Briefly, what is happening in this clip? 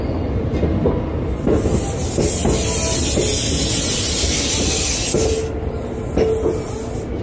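Sotetsu 12000 series electric train rolling slowly.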